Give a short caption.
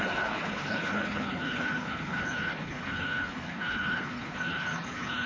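Diesel engines of backhoe loaders running steadily, with back-up alarms beeping over them.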